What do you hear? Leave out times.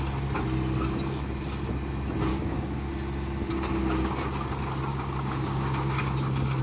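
Diesel engine of a small crawler bulldozer running steadily under work, with clanking of its steel tracks.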